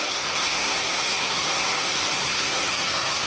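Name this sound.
motorcycle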